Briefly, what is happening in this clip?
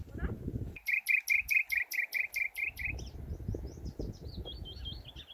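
Common nightingale singing from dense scrub.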